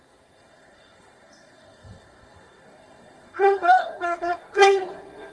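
Approaching electric passenger train sounding its two-tone horn in a quick run of short blasts about two-thirds of the way in, high and low notes alternating over about a second and a half. The blasts sit over the faint steady hum of the train on the way in.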